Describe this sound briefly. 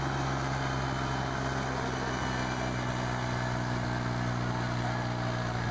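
Tractor diesel engine running steadily under heavy load, pulling a rotavator through the soil with a dozen men riding on it as added weight.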